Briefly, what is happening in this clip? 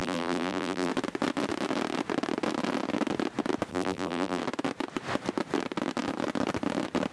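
Aerial fireworks display: a dense barrage of shell bursts, many sharp reports in quick succession over a continuous rumbling crackle.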